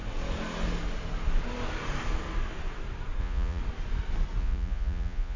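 Steady rumbling background noise with hiss, swelling slightly in the first half.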